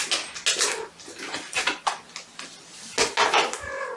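Handling noises: a run of short, sharp clicks, taps and scrapes of objects being moved about, the loudest cluster a little after three seconds in.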